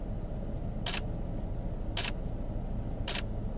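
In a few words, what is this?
camera shutter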